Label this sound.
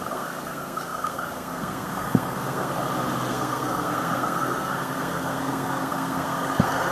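engine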